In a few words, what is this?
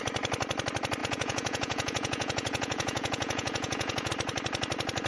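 model engine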